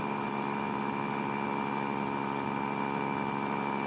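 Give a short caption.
Corded rotary hammer drill running steadily under load, its masonry bit hammering into a fired clay brick. A steady motor hum and whine throughout.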